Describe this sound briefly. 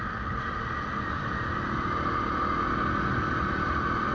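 Motorcycle riding at a steady road speed: engine and road noise with wind rushing over the microphone, cutting in abruptly.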